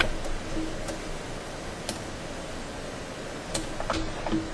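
A few faint, isolated clicks from the computer's keyboard and mouse buttons, about one a second, over quiet room tone.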